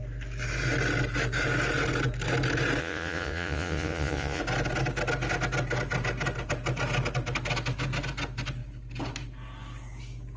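Fingers scraping and clawing thick frost off the inside walls of a freezer: a rapid, continuous run of scratching strokes that starts just under half a second in and stops a couple of seconds before the end, over a steady low hum.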